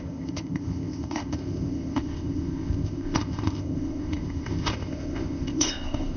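Small scattered clicks and taps of a screwdriver and wires being worked loose at an electric valve actuator's terminal block, over a steady low mechanical hum. A louder scrape and a knock come about five and a half seconds in.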